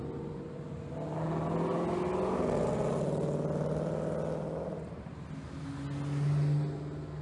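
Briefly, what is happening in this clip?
Ford Mustangs driving by one after another, their exhausts rumbling.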